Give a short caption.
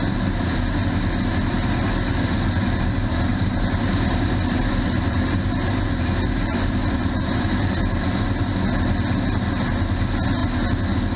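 Aeronca floatplane's engine and propeller running steadily in level cruise flight, heard from outside on the wing strut with wind rushing past.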